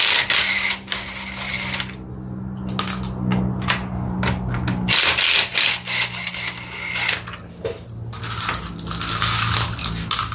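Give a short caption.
Cordless electric impact wrench with a 21 mm socket hammering lug nuts loose on a car's front wheel, in about a dozen short bursts with pauses between.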